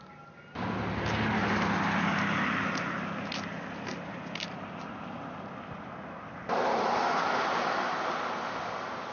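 Car traffic on a street, a steady rush with a low engine hum. It cuts in abruptly about a second in, fades slowly, then cuts in again near seven seconds and fades again.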